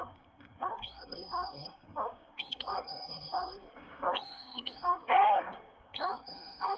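Huntaway barking steadily and repeatedly as it drives sheep up the hill, with the handler's shepherd's whistle sounding about four times, each rising and then holding a high note. About five and a half seconds in comes one loud, drawn-out shouted call close to the microphone.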